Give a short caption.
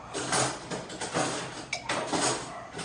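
A child drinking steadily from a mug.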